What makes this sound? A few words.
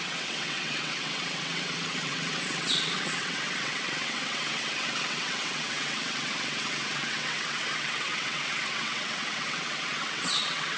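outdoor ambience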